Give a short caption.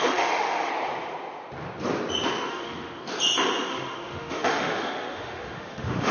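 Squash rally.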